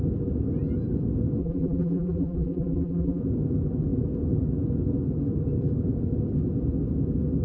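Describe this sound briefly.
Airbus A320 cabin noise in the climb: the steady low rumble of the engines and rushing air, heard from a window seat over the wing.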